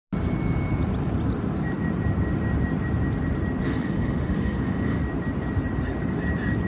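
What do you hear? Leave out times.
CAF Urbos 100 tram standing at the platform, running a steady electrical hum with thin high whines from its equipment.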